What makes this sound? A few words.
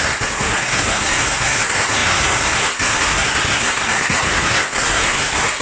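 firecrackers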